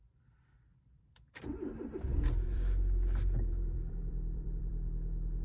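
A car engine, converted to run on LPG, being started: a click about a second in, a short crank, and it catches, running a little higher at first and settling to a steady idle from about three and a half seconds in.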